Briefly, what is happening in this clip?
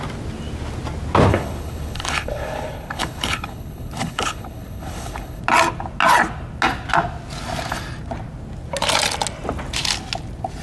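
Kitchen handling noises: irregular knocks, clinks and scrapes as cans and dishes are taken down and handled and food is prepared at a wooden cutting board.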